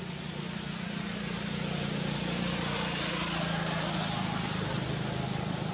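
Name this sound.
vehicle engine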